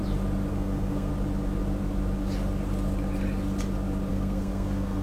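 A steady low mechanical hum, unchanging throughout, with a couple of faint clicks about halfway through.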